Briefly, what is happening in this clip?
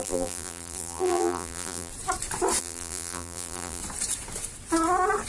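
Domestic hens clucking in short, repeated calls while pecking at and tearing lettuce leaves, with quick pecking clicks throughout.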